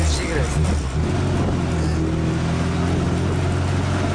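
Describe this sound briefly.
Rover Mini's A-series four-cylinder engine heard from inside the cabin while accelerating through the gears. Its pitch climbs, drops at a gear change, climbs again.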